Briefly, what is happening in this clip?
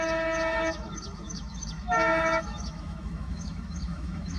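Twin WDM3A Alco diesel locomotives hauling an express, their engines a steady low rumble, sounding a multi-tone horn in four blasts.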